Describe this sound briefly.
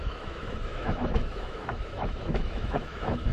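Mountain bike rattling down a rough trail: a steady rush of rolling noise with many irregular sharp knocks and clatters from the bike over bumps.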